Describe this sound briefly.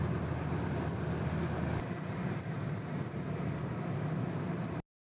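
Steady driving noise of a car on the road, a rumble of tyres and engine.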